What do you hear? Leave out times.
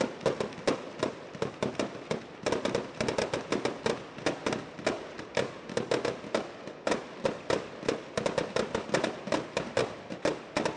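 Barrage of Ligurian mortaletti, ground-fired firecracker charges, going off in rapid succession.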